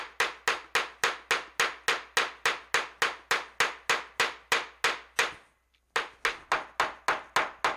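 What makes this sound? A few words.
hammer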